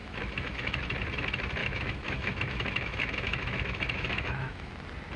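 Rapid clatter of a manual typewriter's keys over the hiss and crackle of an early sound-film track. The typing lets up for about a second near the end.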